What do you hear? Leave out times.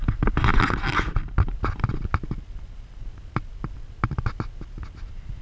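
Handling noise and water splashing against a waterproof action camera held at the water's surface.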